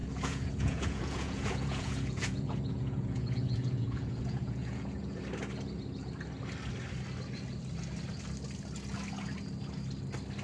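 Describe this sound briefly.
River water lapping and trickling at the bank, with a few short splashes and a steady low hum underneath.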